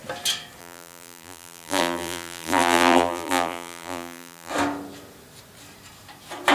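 Metal scraping and clanking of a furnace blower housing and blower wheel as the new blower motor's shaft is worked into the wheel's hub. There are a few light clicks, then several separate scrapes carrying a ringing note, the loudest about two and a half seconds in.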